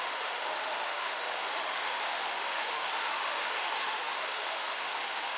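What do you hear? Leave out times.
Prewar standard gauge tinplate toy train running around the layout, a steady rolling and motor noise from its wheels on the three-rail track.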